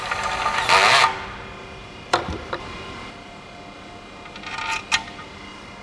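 Gloved hands handling a forged wheel and its hardware, with metallic clinks and scrapes: a loud ringing scrape about half a second in, a single click a little later, and two sharper clicks about four and a half seconds in.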